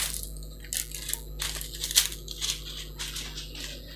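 A large sheet of metallic foil paper crinkling and crackling as hands unfold and smooth it, in a run of irregular crackles with a sharper one about two seconds in.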